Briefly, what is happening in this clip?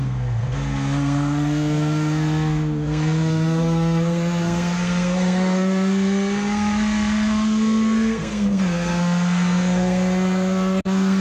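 Peugeot 405 STi race car's four-cylinder engine heard from inside the cabin, revving hard through the gears.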